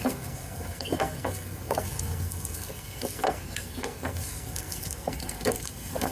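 Irregular soft squelches and clicks of fingers pressing wet masala paste into the slits of a whole pomfret on a steel plate.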